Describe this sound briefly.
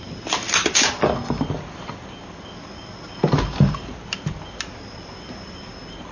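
Sharp snapping clicks of desoldering work on a transistor's leads on an amplifier board, coming in several short clusters.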